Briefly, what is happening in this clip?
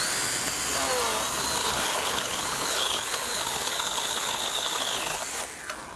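Stihl GTA 26 battery pruning saw cutting through a tree branch in repeated trigger bursts, its high motor whine dipping in pitch each time the chain bites into the wood. The saw stops briefly several times between bursts.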